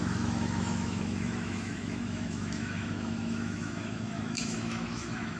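A steady low engine hum runs throughout, with two sharp clicks: one at the very start and one about four and a half seconds in.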